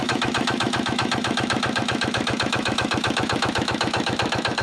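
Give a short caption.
A 1965 Lister LD1 single-cylinder diesel stationary engine, fitted with a reconditioned injector, running steadily with a rapid, even beat.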